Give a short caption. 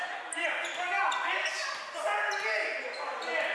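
Indoor volleyball being played in a gymnasium: players' voices calling and talking, with repeated sharp smacks of hands on the ball and other sharp knocks, echoing in the large hall.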